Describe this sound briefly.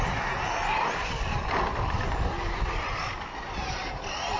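Electric 4wd short course RC trucks racing on a dirt track: the whine of their motors and gears rising and falling as they accelerate and brake through the corners, over a steady hiss of tyres on dirt.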